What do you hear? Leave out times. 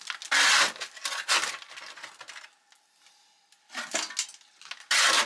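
Hand brush sweeping plaster and brick debris, in short scraping strokes that come in several bursts with quiet gaps between them.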